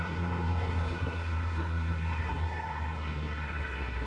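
Two-tone siren of a Paris fire brigade vehicle, alternating between two notes about once a second, heard from inside the cab over the low drone of the engine.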